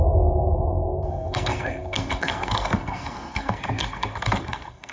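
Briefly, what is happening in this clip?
A deep, low hit fading out with a faint held hum.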